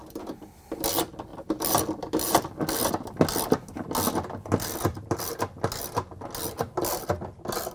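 Hand ratchet wrench with a 10 mm socket on a long extension, clicking through rapid back-and-forth strokes, about three a second, starting about half a second in. It is backing out the screws that hold a washer's transmission assembly.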